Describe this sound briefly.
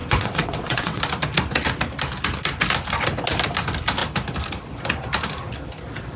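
Someone typing.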